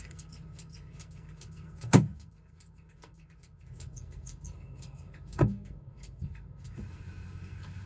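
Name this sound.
clicking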